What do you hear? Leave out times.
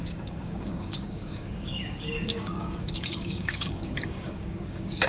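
Small birds chirping on and off.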